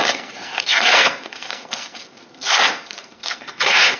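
A freshly sharpened kitchen knife slicing through a sheet of lined notebook paper, with paper rustling: about four short slicing strokes, the blade now cutting cleanly through the paper.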